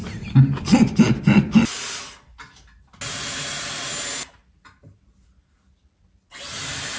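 A brief voice and mouth sounds at the start, then a Dyson Airwrap hair styler blowing air: two short bursts of steady hiss, each starting and cutting off abruptly.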